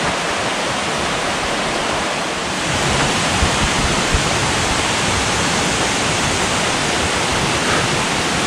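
Steady rushing hiss outdoors. From about two and a half seconds in, footsteps on a dirt trail add soft low thuds as walking begins.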